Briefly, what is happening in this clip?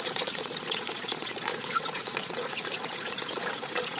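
Water running off a rain chain and splashing steadily into a water-filled barrel, a continuous patter of small splashes.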